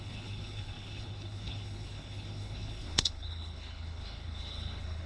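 A steady low rumble of background noise, with one sharp click about two and a half seconds in.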